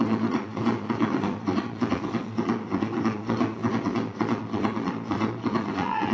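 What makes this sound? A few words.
drum ensemble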